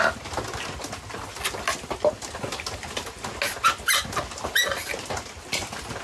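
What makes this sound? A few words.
tapping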